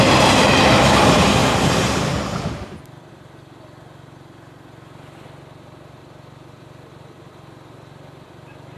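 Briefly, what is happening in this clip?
A 485-series electric train passing close by, with the running noise of its wheels on the rails.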